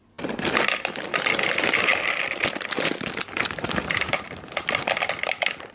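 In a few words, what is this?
hazelnuts pouring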